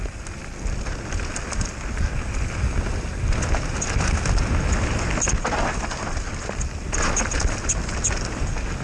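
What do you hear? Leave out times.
Mountain bike descending a dirt forest trail. Its tyres run over dirt and leaves, and the chain and frame keep up a constant rattle of short clicks. Wind buffets the camera microphone with a low rumble.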